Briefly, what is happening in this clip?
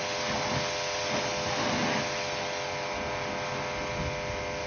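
Pressure washer running with a steady motor hum under the hiss of its water jet spraying a car.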